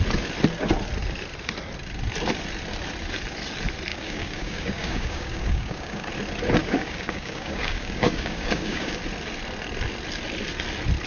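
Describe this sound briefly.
Mountain bike rolling down a rough dirt singletrack covered in dry leaf litter.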